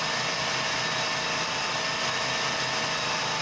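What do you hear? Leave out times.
Clicks and knocks of a copper bar being handled and fitted in a Colchester lathe's chuck.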